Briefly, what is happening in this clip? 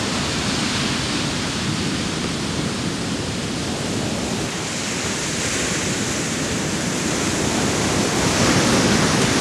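Ocean surf breaking.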